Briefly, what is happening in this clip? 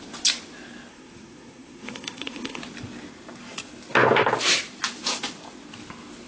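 Light clicks, ticks and knocks as a caulked plastic dust-collector flange is handled and set into a clear acrylic router-sled base plate.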